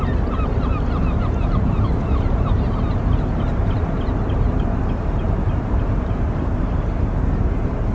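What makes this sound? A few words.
waterbird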